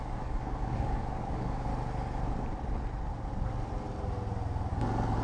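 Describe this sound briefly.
Motorcycle engine running steadily while riding, with a noisy rush over it.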